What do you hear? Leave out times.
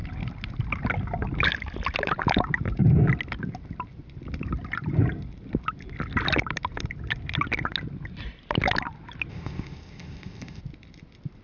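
Water gurgling and sloshing against a GoPro's underwater housing in irregular bursts as the camera moves through the water, with a few sharp knocks.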